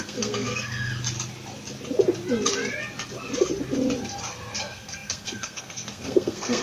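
Domestic pigeons cooing faintly, with several short calls spread through.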